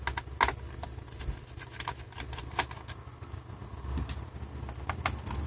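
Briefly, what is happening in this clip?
Scattered light clicks and taps of a small screwdriver and small screws against a laptop's metal and plastic palm-rest frame during disassembly, over a steady low hum.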